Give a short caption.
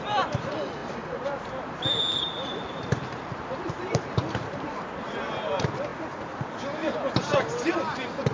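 Amateur football match on an artificial pitch: players calling out, with repeated sharp thuds of the ball being kicked.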